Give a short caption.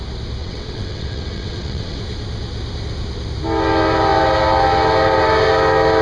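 Norfolk Southern diesel freight locomotive's air horn sounding for a road crossing.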